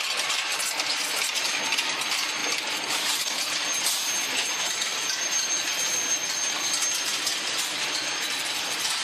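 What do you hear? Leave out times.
Steel ball hot skew rolling mill running, making a loud, steady, dense clatter of many small clicks over a faint steady hum.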